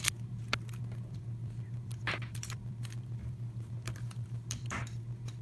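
Plastic Rubik's cube pieces clicking as edge pieces are fitted onto the core to build the white cross: a few scattered sharp clicks over a steady low hum.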